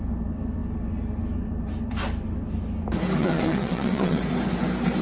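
A low steady hum. Then, about two and a half seconds in, a steady rush of hot water running from the tap into a bathtub as it fills.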